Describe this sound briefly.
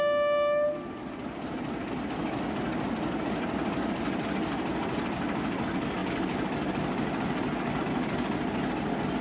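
Hitachi-built PHA-20 diesel locomotive sounding its departure horn.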